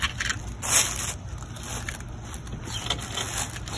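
Shards of a broken ceramic vase scraping and crackling against a dense lucky bamboo root ball as they are pried off by hand: a few short scrapes, the loudest about a second in.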